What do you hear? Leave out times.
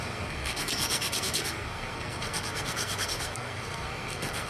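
End of a small wooden dowel being sanded by hand on sandpaper, in quick scratchy strokes.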